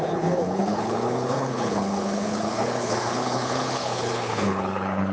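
Off-road rally vehicle engine running, its pitch rising and falling, over a hiss. About four and a half seconds in, the hiss drops away and the engine holds a steady note.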